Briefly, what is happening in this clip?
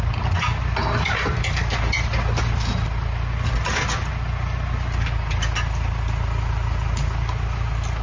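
Tractor diesel engine running steadily at idle while it powers a forestry trailer crane, with scattered clacks and knocks from the grapple and logs.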